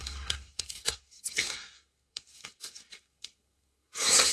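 Fingers working the pull-tab of a metal can: a run of small clicks and scrapes, with a short burst of noise at the start and another near the end.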